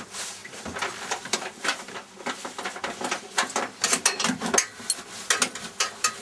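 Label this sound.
hand tools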